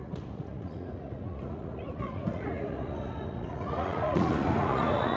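Volleyball rally in an indoor arena: sharp smacks of the ball being served and hit, over steady crowd noise. The crowd swells into cheering and shouting over the last two seconds as the rally ends in a block.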